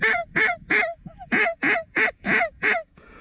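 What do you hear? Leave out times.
Honking waterfowl calls: about a dozen separate notes.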